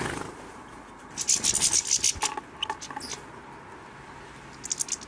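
European goldfinches at a tube seed feeder: a brief flutter of wings as a bird flies in, then a burst of rapid, high scratchy clicking about one and a half seconds in and a shorter one near the end, from the birds working at the feeder.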